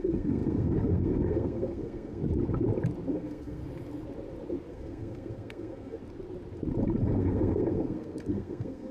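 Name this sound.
scuba bubbles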